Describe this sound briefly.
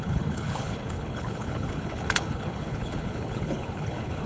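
Steady low rumble of wind on the microphone over open-water ambience in a small aluminium fishing boat.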